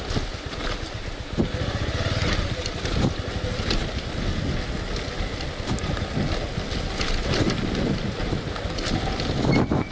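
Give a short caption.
Motorcycle engine running at low speed over a rough gravel track, with wind noise on the microphone and occasional short knocks.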